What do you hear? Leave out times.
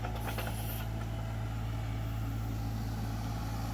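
Sany SY35U mini excavator's diesel engine running steadily as it digs.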